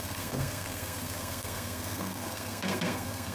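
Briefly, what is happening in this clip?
Pork and okra stir-fry sizzling in a frying pan over a steady low hum.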